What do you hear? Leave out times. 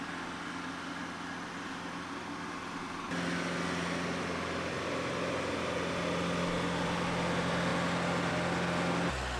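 Kubota L-series compact tractor's diesel engine running steadily.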